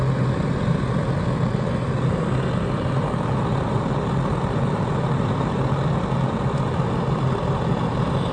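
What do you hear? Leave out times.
Jeweller's soldering torch running as one steady, loud rushing noise, strongest low down.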